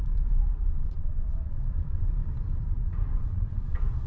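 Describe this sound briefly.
Ferrari F8 Spider's twin-turbo V8 running steadily at low revs, a continuous low rumble with no big revs.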